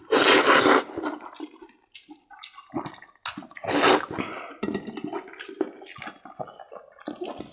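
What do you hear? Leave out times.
Close-miked eating sounds of several people chewing, smacking their lips and handling pork and rice with their fingers, in irregular bursts, some louder than others.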